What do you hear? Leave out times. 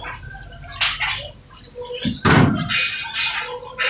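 Small birds chirping repeatedly.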